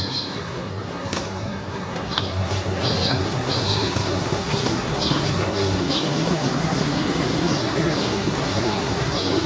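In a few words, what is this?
bird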